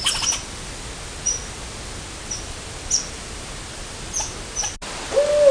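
Red squirrel calling: short, high-pitched squeaks and chirps, a quick cluster near the start and then single ones about every second. Near the end a barred owl's hooting call begins, low and wavering up and down.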